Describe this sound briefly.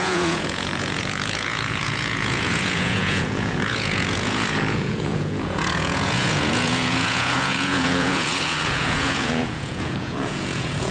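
Motocross dirt bikes' engines revving up and down as riders go round the track, the pitch rising and falling with each acceleration and shift.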